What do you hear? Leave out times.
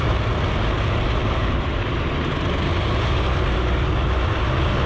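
Suzuki FZ 50 moped's small two-stroke single-cylinder engine running steadily under way, heard together with wind and road noise on the handlebar-mounted camera.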